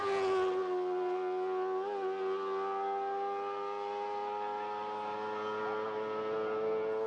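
Racing buggy's engine held at high revs, a steady high-pitched note that barely changes, with a brief dip about two seconds in.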